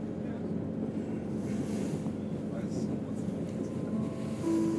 Kernstadt, Paderborn, Germany - In the train
Sounds of a train in Paderborn with an announcement of the next stop.
28 February 2013, ~17:00